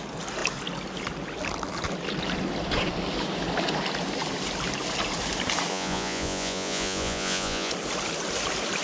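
Water sloshing and splashing as people wade and push a large framed sieve net through a shallow stream, then lift it so the water drains through the mesh.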